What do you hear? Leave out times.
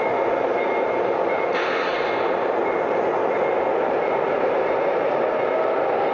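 O gauge three-rail model diesel locomotive running slowly along the layout track, heard over the steady noise of a busy train show hall.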